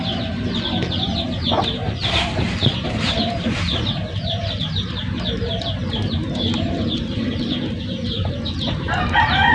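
Chickens clucking, with a rooster crowing about nine seconds in, over a fast, steady run of high chirping. A few sharp pops stand out along the way.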